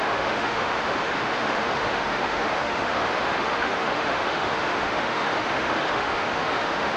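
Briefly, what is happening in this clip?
Mountain creek flowing: a steady, even rush of water.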